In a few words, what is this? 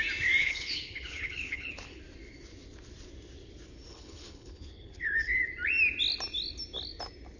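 bird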